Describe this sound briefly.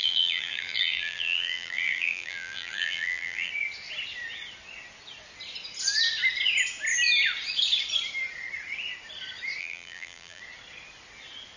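Small birds chirping and twittering in quick overlapping bursts, with a couple of brief lulls.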